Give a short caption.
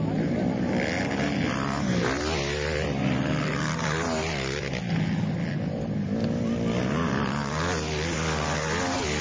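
Several motocross dirt bikes racing, their engines revving up and down through the gears as they accelerate over the track.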